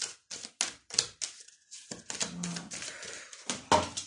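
Tarot cards being shuffled and handled to draw the next card: a quick, irregular run of crisp card clicks and snaps, with a short low murmur from the reader a little past the middle.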